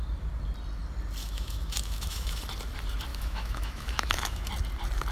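Jack Russell terrier sniffing and padding over dry leaves and dirt, with scattered crackles of leaf litter under its feet. A steady low rumble runs underneath.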